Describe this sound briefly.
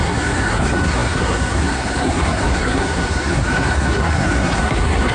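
Boat running at speed under a homemade electric outboard (a HyPer9 electric motor on a Johnson outboard lower unit): steady rushing of wind on the microphone and churning wake.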